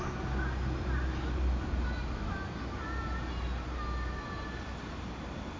Nengren St., Xindian Dist., New Taipei City - Pipe Band
Pipe Band, High School pipe band practice
Zoom H4n + Rode NT4